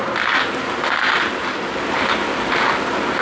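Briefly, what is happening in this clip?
Chopped vegetables sizzling in a pot while diced carrots and parsnip are tipped in and stirred with a wooden spoon. A handful of short scraping and tumbling bursts.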